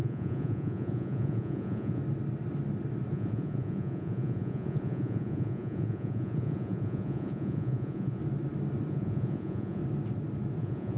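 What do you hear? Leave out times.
Steady cabin noise inside a Boeing 787-9 Dreamliner in the climb after takeoff: a low, even rush of engine and airflow noise with a faint steady whine above it.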